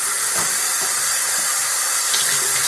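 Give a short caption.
Tap water running steadily into a bathroom sink as a towel is wetted under it.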